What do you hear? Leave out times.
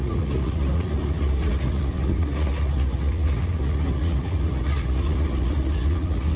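Isuzu Erga city bus with its four-cylinder diesel under way, heard from inside the cabin.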